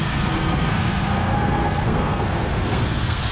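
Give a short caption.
Onboard sound of an indoor go-kart at racing speed: a steady low rumble, with a motor whine that rises and falls in pitch as the kart speeds up and slows through the corners.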